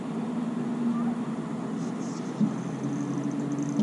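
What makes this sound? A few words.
boat motor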